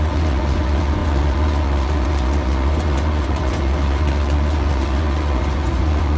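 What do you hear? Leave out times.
Miniature park train's engine running steadily as the train rolls along its track, a constant low drone with steady tones above it.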